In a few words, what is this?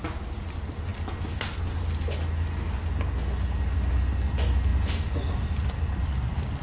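knocks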